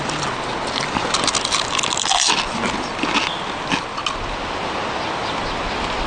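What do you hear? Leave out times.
Someone eating close to the microphone, irregular crunchy bites and chewing.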